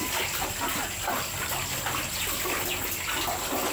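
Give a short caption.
Farm animals in a pig farrowing pen: scattered short calls and small clicks.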